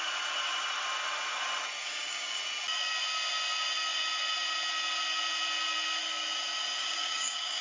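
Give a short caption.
Metal clicks and clanks as a steel rod is clamped in a three-jaw lathe chuck with the chuck key.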